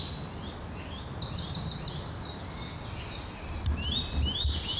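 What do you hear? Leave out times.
Small songbirds singing and calling: a continuous run of short high chirps, down-slurred notes and quick trills, over a faint low rumble of background noise.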